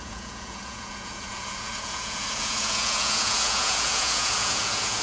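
A motor vehicle's engine idling steadily. About halfway through, a broad rushing noise builds up and then stays loud.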